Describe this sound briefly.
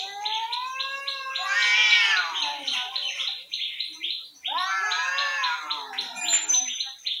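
Two domestic cats caterwauling at each other in a fight standoff.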